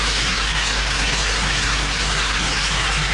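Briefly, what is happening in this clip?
Steady hiss with a low hum underneath.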